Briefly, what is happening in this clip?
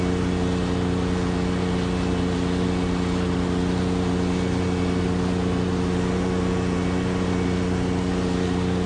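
Sea-Doo personal watercraft's supercharged three-cylinder four-stroke engine running at slow cruising speed.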